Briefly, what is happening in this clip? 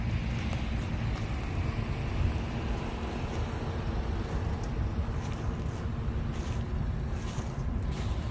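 1957 Chevrolet Bel Air's fuel-injected V8 idling steadily with a low rumble, with some wind on the microphone.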